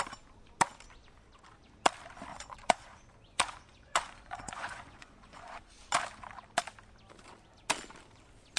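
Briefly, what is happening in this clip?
Machete chopping at harvested coconut bunches, cutting through the stalks and dry fronds.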